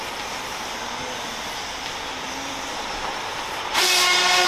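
Electric brushless motor and propeller of an F3P indoor aerobatic model plane (T-Motor BPP-4D power system) buzzing in flight, its pitch wavering with the throttle. About four seconds in it swells into a loud, steady high whine as the plane comes close overhead.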